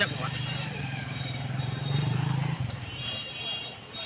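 A vehicle engine running steadily with a low hum, swelling about two seconds in and fading out by three seconds, under voices.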